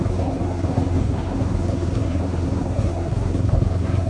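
Motor vehicle engines running steadily alongside a bullock cart race, under voices calling out.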